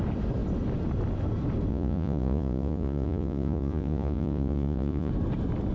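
Loud, steady wind rush on the microphone of a road bike descending at about 40 km/h with the rider freewheeling, with faint irregular ticks above it.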